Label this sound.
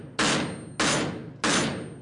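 hammer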